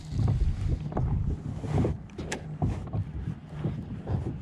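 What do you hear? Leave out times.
Choppy water slapping and splashing against a NuCanoe Frontier 12 kayak's hull as it is paddled, in an irregular run of short knocks.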